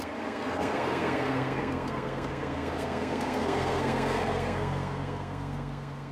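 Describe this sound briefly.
A motor vehicle driving past.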